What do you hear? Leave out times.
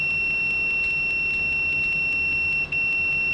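ANENG 620A multimeter's continuity buzzer sounding one steady high-pitched tone.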